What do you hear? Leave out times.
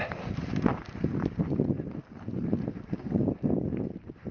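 Mountain bike rolling down a rocky trail: tyres crunching and the bike rattling, with irregular knocks as it goes over stones.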